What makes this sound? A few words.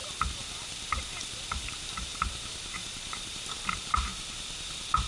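basketball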